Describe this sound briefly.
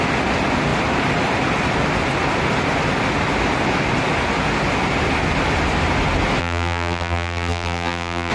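Heavy rain pouring steadily onto a flooded street and pavement, a dense even hiss of downpour.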